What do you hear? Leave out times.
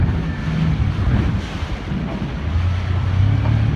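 Motorboat engine running, its speed shifting up and down several times, with wind buffeting the microphone and water splashing against the hull.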